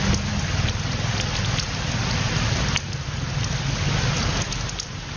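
Heavy rain falling, a steady hiss with scattered ticks of single drops. The level steps down a little about two and a half seconds in, and the sound cuts to silence just before the end.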